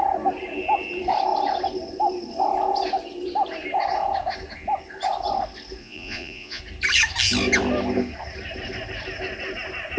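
A dove cooing a low phrase over and over, a short note then a longer one about once a second, which stops about five and a half seconds in. Shortly after, one harsh squawking bird call, with high thin chirps continuing in the background.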